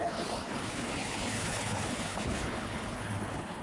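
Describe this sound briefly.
Street traffic noise.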